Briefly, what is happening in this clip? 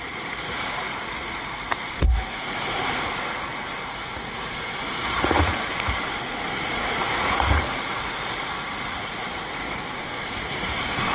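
Whitewater rapids rushing steadily around a kayak, broken by sudden splashes and knocks of water and paddle against the boat and camera.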